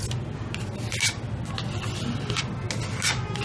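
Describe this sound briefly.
Sheet of origami paper being folded and creased by hand: soft rustling as it slides, with a few sharp crackles.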